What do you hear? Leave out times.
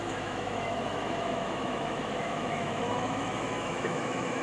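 Diesel engine of a JCB tracked excavator running steadily as it digs, with a constant, even hum held at several pitches.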